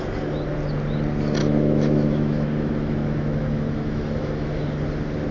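Steady low hum of an engine or motor running at constant speed, with a few faint high chirps and short ticks about one and a half seconds in.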